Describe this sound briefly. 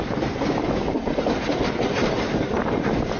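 Passenger train running at speed, heard from the open doorway of a carriage.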